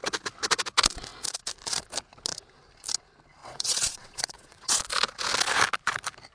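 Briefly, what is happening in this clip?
Irregular close scraping, rustling and crackling with many sharp clicks: gloved hands working in the mud and brush of a burrow while pulling out a mud crab.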